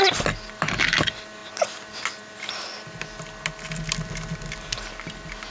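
A brief murmured voice at the very start, then scattered light clicks and taps of small screws and tools being handled while a transistor radio's chassis is put back together.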